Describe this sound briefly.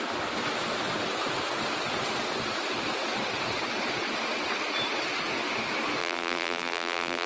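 Water rushing and splashing over rocks in a rocky stream at the foot of a waterfall, a steady rush.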